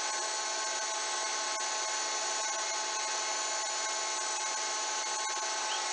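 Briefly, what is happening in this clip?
Metal lathe running steadily with a constant whine.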